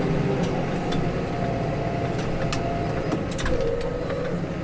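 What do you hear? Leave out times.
Case Maxxum 150 tractor's six-cylinder diesel running under load, heard from inside the cab, its pitch dipping and rising as the revs change. A few sharp knocks and rattles come through as the tractor jolts over a rutted headland.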